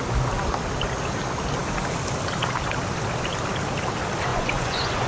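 Shallow river water flowing slowly over a sandy bed: a steady soft rush with small scattered trickling ticks.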